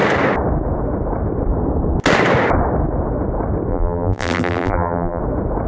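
Three rifle shots from a long-barrelled AR-15, about two seconds apart. Each is a sharp crack followed by a low rumble that carries on between the shots.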